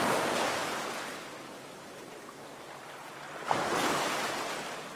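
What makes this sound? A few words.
ocean waves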